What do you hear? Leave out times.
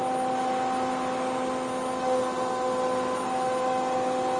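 Autolift electric forklift running: a steady, pitched motor whine, with gliding whines that rise and fall several times as it manoeuvres.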